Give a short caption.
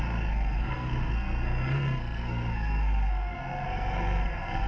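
Suzuki DR200's single-cylinder four-stroke engine running while the bike is ridden, its pitch rising and falling with the throttle, with wind rumbling on the microphone.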